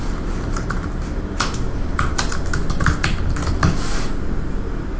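Typing on a computer keyboard: a quick, irregular run of keystrokes, sparse at first and coming thick and fast from about a second in until near the end, as a short name is keyed into a form field.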